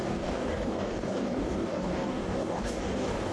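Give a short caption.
Manx Electric Railway car running along the line: steady rumble of wheels on the rails with scattered rail-joint clicks and a faint steady hum underneath.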